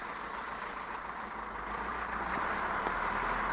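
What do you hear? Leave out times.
Motor vehicle engine running, its sound swelling and changing pitch.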